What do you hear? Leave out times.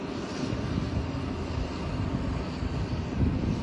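Champion 720VHP motor grader's diesel engine running steadily as the grader drives slowly away.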